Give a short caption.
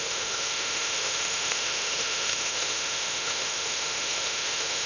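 Crumbled turkey Italian sausage sizzling steadily in hot olive oil in a Dutch oven as it begins to sear, with more raw pieces dropped in by hand.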